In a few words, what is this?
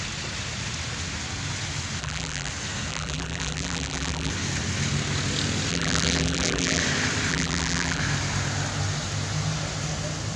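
fountain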